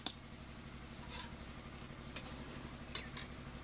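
A steel spatula clinking against a steel kadhai while vegetables are stirred: a handful of sharp, scattered clinks, two close together at the start and a quick pair near the end, over a steady low hum.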